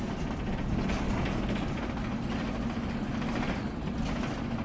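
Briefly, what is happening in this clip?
Dennis Dart SLF bus's rear engine and cooling fan heard from inside the saloon while on the move.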